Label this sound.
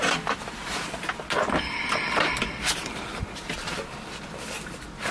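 scooter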